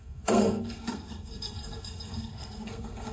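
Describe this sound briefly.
Screwdriver and screws clicking, ticking and scraping on metal as a new ignition electrode is screwed back onto a gas boiler's burner.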